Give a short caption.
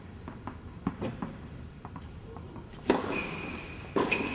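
Tennis ball strikes and bounces in a large hall.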